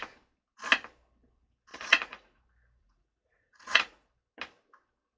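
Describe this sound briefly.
Kitchen knife slicing carrots paper thin on a cutting board: about ten separate sharp cuts at an uneven pace.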